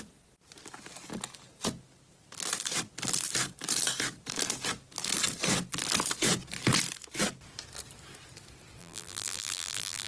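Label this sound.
slime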